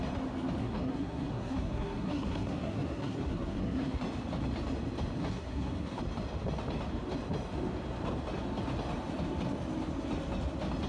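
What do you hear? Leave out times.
JR West 113-series electric train running past, its wheels clattering over rail joints in quick irregular clicks over a low hum from the running gear.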